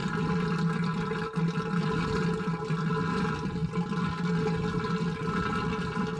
Saint Nicolai Park, Angers, France - (588 ORTF) Water pool machine
Recording of water pool machine in Saint Nicolai Park.
Recorded with Sony PCM D100